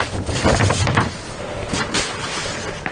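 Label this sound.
rustling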